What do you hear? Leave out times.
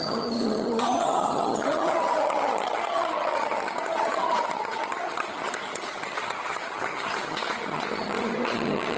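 Indistinct voices of spectators talking, with the short clicks of a table tennis ball striking bats and table during play.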